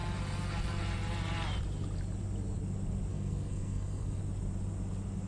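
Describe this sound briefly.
Small electric motor of a radio-controlled boat (a 380 motor) whining at speed, the pitch gliding up and down with throttle and turns.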